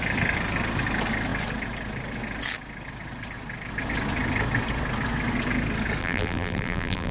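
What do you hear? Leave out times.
Toyota 2C two-litre diesel engine idling with a steady low rumble.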